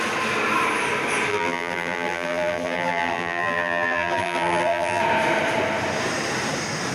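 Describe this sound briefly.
Kintetsu electric train running at speed, heard from the driver's cab.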